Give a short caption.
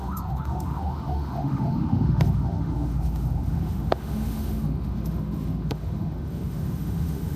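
Erawan rescue ambulance's 'Scorpion' siren: a fast up-and-down wavering wail, heard through a closed car window over the car's low engine and road rumble.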